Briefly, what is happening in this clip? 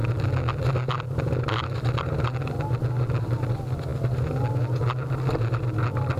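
Solowheel self-balancing electric unicycle riding: its hub motor whines, the pitch gliding up and down as it speeds up and slows, over a steady low hum and rolling noise, with scattered clicks.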